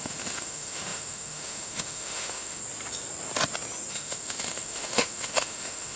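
A spade cutting into turf and prying up the sod: a few soft crunches and scrapes in the soil, the clearest about three and a half and five seconds in. A steady high-pitched insect drone runs underneath.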